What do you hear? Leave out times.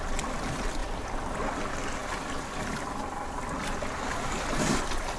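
Steady sea noise at the stern of a boat at sea: water sloshing against the hull.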